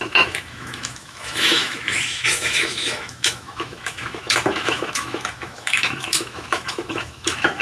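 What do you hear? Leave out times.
Wooden chopsticks clicking against ceramic rice bowls and plates in many short, irregular taps, with chewing of sauced fried chicken and rice.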